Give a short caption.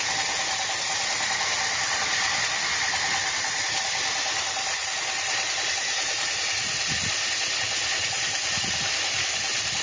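Horizontal band sawmill running: a steady, loud hiss with a high whine from the band saw and its drive.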